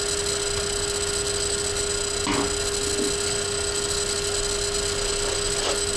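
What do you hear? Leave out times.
Steady electrical hum with a high whine in the recording.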